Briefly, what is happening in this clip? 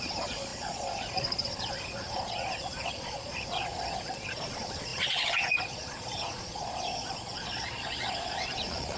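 Wild birds calling.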